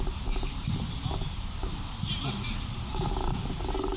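Players shouting and calling across a football pitch during open play, over a steady low rumble with scattered knocks.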